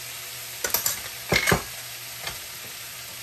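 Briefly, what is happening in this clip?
Chopped onions, tomatoes and greens sizzling in a nonstick frying pan, the hiss slowly dying down. A few short clusters of clatter from the utensils against the pan break in.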